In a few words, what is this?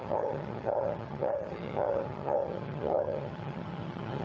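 dog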